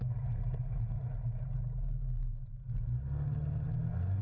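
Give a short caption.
Arctic Cat Wildcat Sport side-by-side's twin-cylinder engine running under load on a rough trail, heard from the cab, its revs rising and falling again and again with the throttle.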